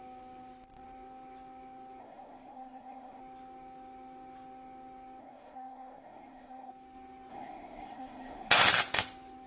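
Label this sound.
angle grinder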